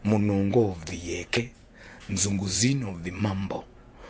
The Book Cafe, Harare, Zimbabwe - The Black Poet recites “Africa, my Wonderland…”
The Black Poet aka Mbizo Chiracha recites his work for my mic in the small accountant’s office at the Book Café Harare, where he often presents his songs during Sistaz Open Mic and other public events. In the middle of the piece the poet asks: “Where are you African names? In which clouds are you buried…?”